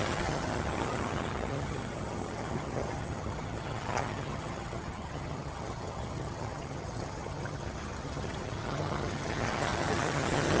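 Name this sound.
ocean waves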